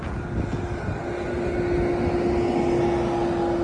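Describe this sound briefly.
Road traffic passing.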